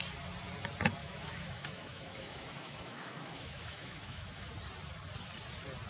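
Steady high-pitched drone of insects in the forest, over a low rumble, with one sharp click about half a second in and a couple of fainter ticks just before it.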